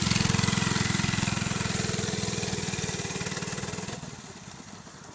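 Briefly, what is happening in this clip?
Small mini bike and pit bike engines, an 80cc Monster Moto and a Lifan 110, running and being revved.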